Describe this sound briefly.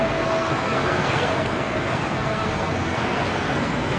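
Traffic noise heard from inside a moving car, cut abruptly to a quieter steady street hum.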